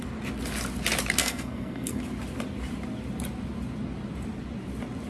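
A steady low rumble, with a few crackles and rustles from a cardboard fries carton and the fries in it being handled, clustered about a second in.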